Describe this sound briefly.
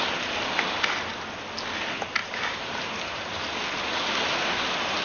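Heavy rain pouring down in a steady rushing hiss, with a few sharp taps of drops striking close by.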